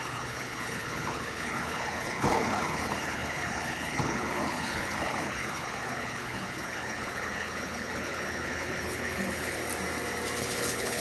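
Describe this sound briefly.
Vacuum cleaner running steadily with a motor whine through slow passes.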